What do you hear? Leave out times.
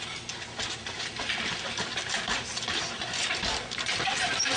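Trials bike hopping and balancing on a tree stump: scattered metallic clinks and knocks from the wheels, chain and frame.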